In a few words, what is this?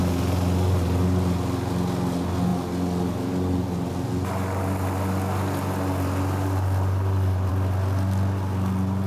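engine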